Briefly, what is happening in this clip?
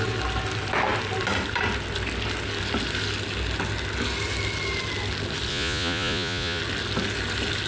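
Shrimp and carrots sizzling in sauce in a frying pan while being stirred, with a utensil knocking against the pan now and then.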